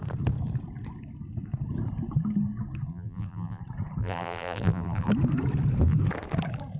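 Water heard through a camera held underwater: a muffled low rumble of moving water with scattered small clicks, and a brief brighter rush about four seconds in.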